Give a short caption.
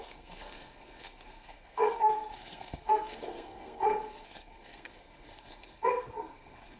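A dog barking in short calls, about six barks in small groups, the loudest sounds here. Underneath, the faint crinkle of plastic cling film being peeled open.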